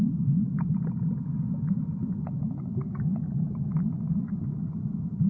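Underwater ambience: a steady low rumble with short rising bubbling gurgles repeating every half second or so, and scattered light ticks.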